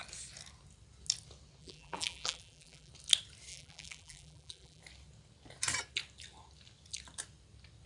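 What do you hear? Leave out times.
People chewing sattu puri and baingan chokha, eaten with the fingers off steel plates. A scattering of short sharp clicks and taps runs through it.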